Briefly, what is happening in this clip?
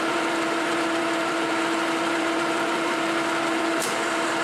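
1956 Herbert No. 4 capstan lathe running steadily, a constant hum with a steady whine from its drive, while a Coventry die head cuts an M20 thread on 20 mm bar.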